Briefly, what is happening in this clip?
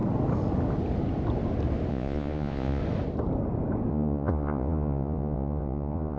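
Water splashing and sloshing around a surfboard's nose, with wind rumbling on the board-mounted camera's microphone.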